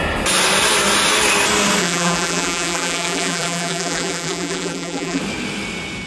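Treadmill motor and belt running steadily under a Lego Technic bulldozer, the sound slowly dying away near the end as the treadmill is stopped.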